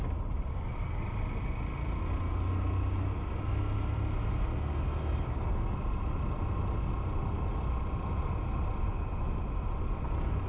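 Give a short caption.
A 2015 Honda CG 150 Fan motorcycle under way at road speed, its 150 cc single-cylinder engine running steadily under a constant rush of noise.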